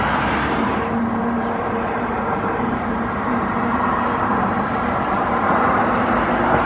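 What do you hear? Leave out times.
Steady road traffic noise, with passing vehicles swelling and fading now and then.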